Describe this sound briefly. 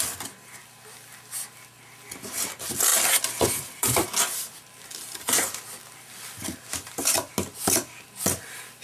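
Cardboard box flaps being swatted, grabbed and scraped by a baby's hands: irregular taps, slaps and rustles in bursts.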